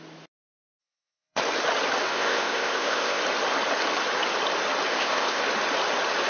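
Small rocky creek running over stones: a steady rush of water that cuts in suddenly about one and a half seconds in, after a brief silence.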